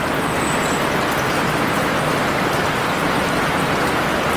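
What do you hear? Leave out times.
Steady outdoor forest ambience.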